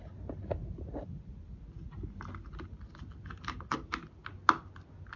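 A string of irregular light clicks and taps, sparse at first and then quicker and louder from about halfway through.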